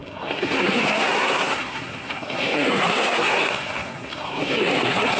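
A rushing noise that swells and fades about every two seconds, like surf washing in and out, starting after a moment of silence.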